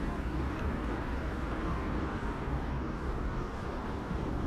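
Steady low rumble of road traffic, a constant wash of noise with no single vehicle standing out.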